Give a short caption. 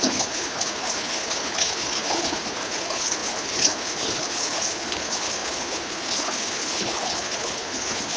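Steady rain falling on the leaves of a fig tree and surrounding hedges, with many small drop ticks scattered through it.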